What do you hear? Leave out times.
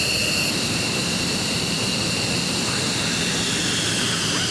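F-15E Strike Eagle twin jet engines running at taxi power, a steady high turbine whine over a rushing hiss.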